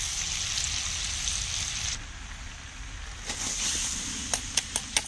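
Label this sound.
butter sizzling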